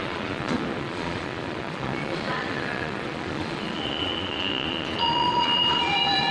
monheim, sankt josef krankenhaus, aufzug
aufzugfahrt morgens
soundmap nrw: social ambiences/ listen to the people - in & outdoor nearfield recordings